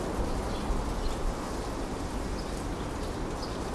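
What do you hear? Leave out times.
Outdoor ambience.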